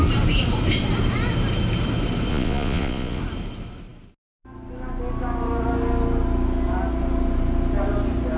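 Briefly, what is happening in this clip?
Inside an electric commuter train rolling slowly along a station platform: steady running noise of wheels on track.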